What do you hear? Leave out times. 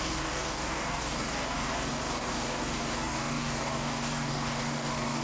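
Frontier OS27 bandsaw mill's small petrol engine running steadily under load while the band blade cuts along a spruce log.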